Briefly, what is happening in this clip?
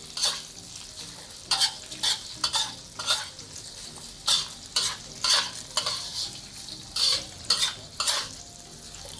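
Shiitake mushrooms frying in hot oil with a steady sizzle.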